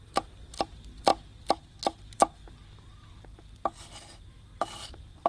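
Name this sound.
knife chopping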